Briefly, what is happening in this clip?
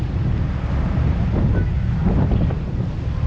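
Wind buffeting the microphone on the open deck of a moving river tour boat: a steady low rumble with the rush of the boat's wash on the water underneath.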